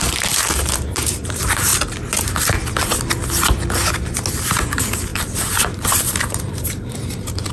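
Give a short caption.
A foil trading-card booster pack being torn open.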